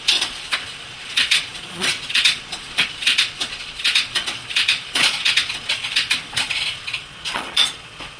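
A bicycle drivetrain turned by hand while shifting through the rear gears: a run of sharp, irregular clicks as the shifter indexes and the chain moves across the cassette cogs, stopping about seven and a half seconds in. The rear derailleur has just been adjusted so that each shift goes nice and smooth.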